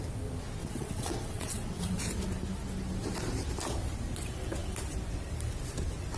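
Hands handling paper-covered cardboard and a pearl bead: light paper rustling and scattered sharp clicks, about seven spread unevenly through the stretch.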